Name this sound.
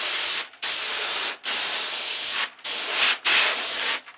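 airbrush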